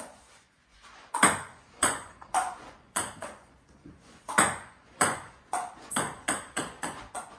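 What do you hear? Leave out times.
Table tennis chopping rally.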